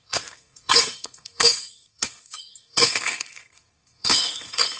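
Machete blade chopping and shaving a plank of jonote wood: about seven sharp strikes at irregular spacing, some with a brief metallic ring.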